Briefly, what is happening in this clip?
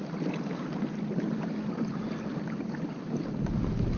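Water lapping and slapping against a kayak hull with wind on the microphone.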